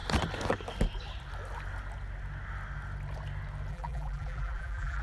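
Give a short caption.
Small motor of a remote-controlled boat humming as it cruises on a river, with water washing along the hull and a bird calling.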